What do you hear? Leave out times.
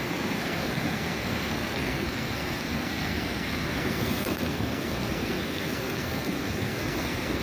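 Steady rushing of a nearby stream, an even wash of flowing water.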